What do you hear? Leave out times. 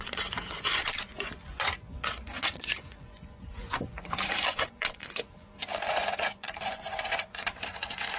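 Screws being undone with a hand screwdriver and plastic cover panels being handled and lifted off a metal equipment chassis: a run of irregular clicks, knocks and scrapes.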